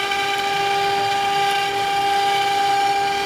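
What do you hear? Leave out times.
CNC router spindle running at high speed while its small end mill cuts a white sheet: a steady whine of several held tones over a hiss of cutting.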